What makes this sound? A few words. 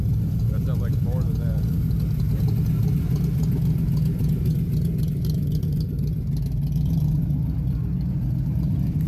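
car engine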